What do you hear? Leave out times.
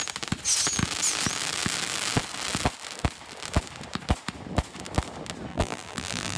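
Fireworks display: a rapid run of bangs and crackles from bursting aerial shells and crackling stars, with short high chirps throughout.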